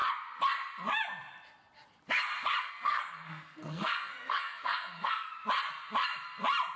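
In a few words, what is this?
dog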